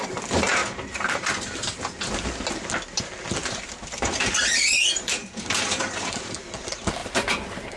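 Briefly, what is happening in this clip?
Bicycle being ridden over a rough track: irregular rattling clicks and knocks throughout.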